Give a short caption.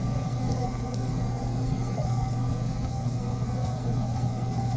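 Steady low mechanical hum of a machine running.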